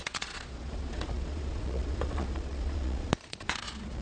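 Plastic model sprue cutters snipping figure parts off a plastic sprue: a quick cluster of sharp clicks at the start, a few single snips, then a loud snap a little after three seconds followed by more clicks.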